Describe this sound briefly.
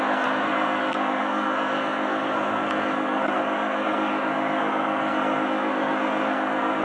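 Antique Frick sawmill running: its power engine and spinning machinery make a loud, steady hum of many fixed tones.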